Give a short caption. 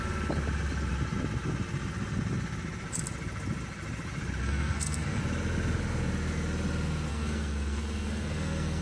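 Small outboard motor on a river boat running steadily at cruising speed.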